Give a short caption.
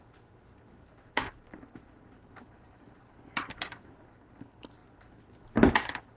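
Close mouth sounds of a man biting and chewing a whole lemon with its tough peel.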